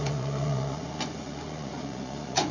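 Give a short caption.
JCB 3DX backhoe loader's diesel engine running steadily while the backhoe arm digs and swings soil, its note dipping and recovering as the hydraulics take load.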